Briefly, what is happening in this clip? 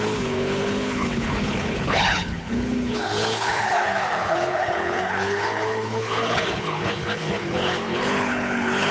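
Carbureted LS-swapped 5.3 V8 of a 1990 Chevrolet C1500 pickup, with headers and a Holley 750 double-pumper, revving up and down hard while the rear tires spin and squeal through slides and donuts.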